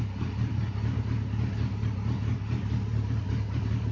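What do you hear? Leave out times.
Suzuki GSX1400's 1402 cc air-and-oil-cooled inline-four idling just after its first start following a 100,000 km top-end overhaul and a 0.5 mm cylinder-head skim. Its idle firing sounds a touch louder, which the owner ties to the skimmed head.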